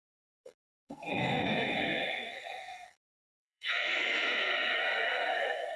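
A woman breathing audibly: two slow breaths of two to three seconds each, an inhale and then an exhale, with a short gap between. The breaths are paced to a yoga side-bend sequence.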